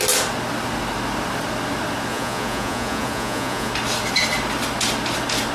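Steady room hum with a few sharp clicks and knocks just after the start and again in a small cluster about four to five and a half seconds in, as a pool player handles his cue while stepping up to the table.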